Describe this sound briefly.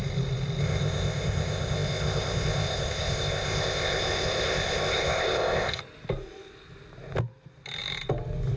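Steady wind noise on a bicycle-mounted camera's microphone while riding on a wet road with car traffic alongside.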